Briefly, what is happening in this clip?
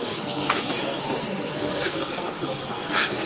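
Steady high-pitched drone of chirping insects in the forest canopy.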